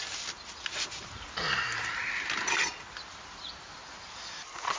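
Handling noise as foam pipe insulation is worked over copper refrigerant lines at an air-conditioning condensing unit: rustling with a few sharp clicks and knocks, and a short low sound falling in pitch about two seconds in.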